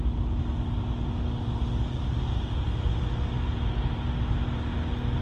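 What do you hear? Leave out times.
Big farm tractor's diesel engine running steadily under load while pulling a cultivator.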